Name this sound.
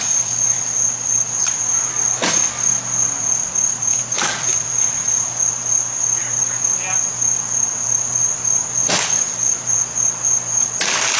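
tree limb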